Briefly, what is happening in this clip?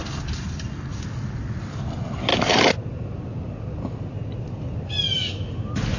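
Scattered light metallic clinks and scrapes of hand tools at work under a car.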